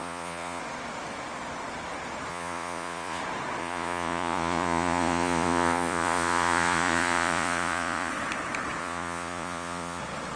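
Road traffic: a vehicle passing along the road, its tyre and engine noise growing to its loudest about five and a half seconds in and then fading away.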